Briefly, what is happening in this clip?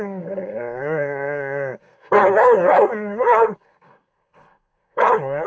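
Recorded dog sounds played one after another from a dog-sounds app.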